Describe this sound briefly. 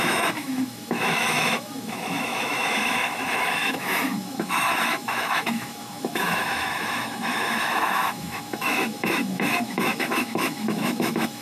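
Pencil scratching on paper in quick, irregular short strokes as a drawing is sketched.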